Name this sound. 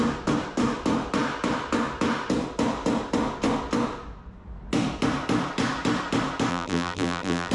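hammer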